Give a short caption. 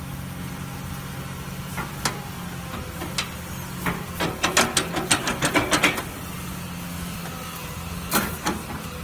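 Excavator diesel engine running steadily with a low drone. Sharp metallic clanks and knocks come at scattered moments.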